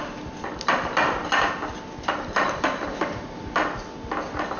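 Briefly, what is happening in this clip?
Breadcrumbs being pressed onto raw chicken tenders by hand on a glass plate.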